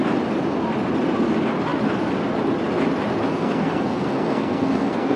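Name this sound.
roller coaster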